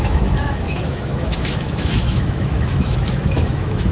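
Busy street ambience: a steady low traffic rumble with voices in the background, and a few short bright clinks of glasses and ice being handled on a steel counter.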